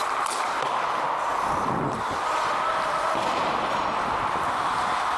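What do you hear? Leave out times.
Ice hockey play heard from among the players on the ice: a steady hiss of skates and rink noise with frequent sharp clacks of sticks and puck, a few of them louder knocks.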